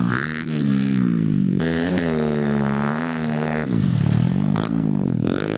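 Fuel-injected Kawasaki KLX110 pit bike, a small single-cylinder four-stroke with a race head and aftermarket exhaust, revving up and down as it is ridden around a dirt track. In the second half the engine note falls low and climbs again twice.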